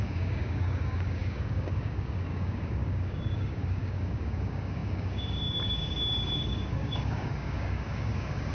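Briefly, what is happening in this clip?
Steady low outdoor rumble of street traffic, with faint distant voices now and then.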